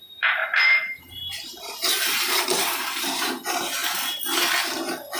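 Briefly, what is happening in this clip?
A steel ladle stirs and scrapes through thickening milk in a steel pan, over and over.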